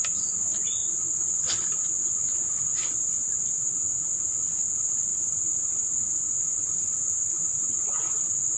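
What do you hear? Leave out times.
Steady, high-pitched chorus of insects droning without a break, with a few faint clicks and rustles scattered through it.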